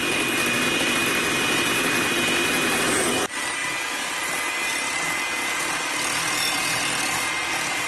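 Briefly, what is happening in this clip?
Hamilton Beach electric hand mixer running at speed 3, its beaters whipping heavy cream and cocoa powder in a glass bowl: a steady, loud whirring motor whine.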